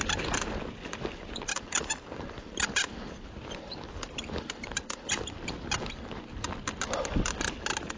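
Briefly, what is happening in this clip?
Cannondale Scalpel mountain bike with a Lefty fork, rattling, clattering and squeaking as it is ridden down a bumpy trail, with tyres running over dirt. The constant squeaks are those of a bike that is in need of sorting out.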